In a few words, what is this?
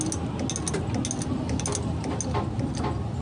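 metal clinking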